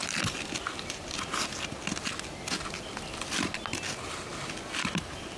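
A hand tool scraping and poking gritty soil to clear it away from a buried gold nugget: a run of short crunching scrapes and ticks, the loudest about half a second in, a little past two seconds, and about five seconds in.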